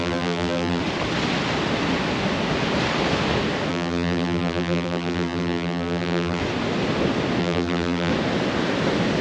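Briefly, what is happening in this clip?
Ocean surf breaking on rocks and washing up a sandy beach, a continuous rushing hiss that swells and ebbs with each wave.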